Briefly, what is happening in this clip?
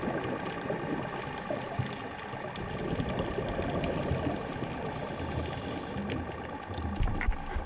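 Underwater sound: a steady motor whine of several tones, a boat engine heard through the water. Under it.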